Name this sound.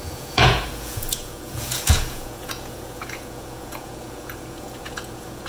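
cheese knife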